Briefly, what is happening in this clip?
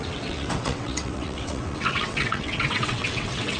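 Commercial wok-kitchen sounds over a steady low hum.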